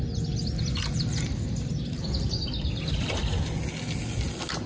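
Birds chirping faintly over a steady low rumble, with a couple of sharp clicks, one near the end.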